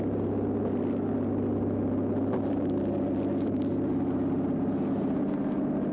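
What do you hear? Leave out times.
Motorboat engine running steadily under way, loud, over a constant rushing hiss.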